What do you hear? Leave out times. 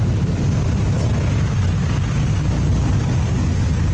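Steady rushing noise, heaviest in the low range, with no distinct events.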